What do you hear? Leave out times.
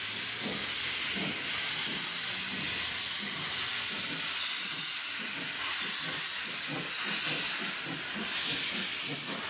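Steam locomotives working out of sight.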